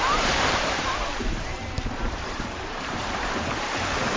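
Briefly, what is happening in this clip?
Small waves lapping and washing onto a sandy shore.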